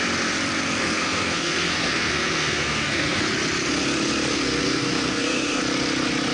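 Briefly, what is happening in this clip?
Off-road vehicle engine being ridden hard across sand.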